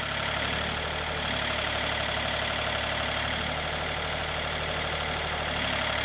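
Wood-Mizer LT40 sawmill's engine running steadily at idle, with no cut being made.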